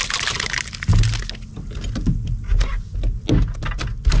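Irregular knocks and thumps in a kayak as a just-landed sea trout and tackle are handled, with heavier thumps about a second in and twice near the end.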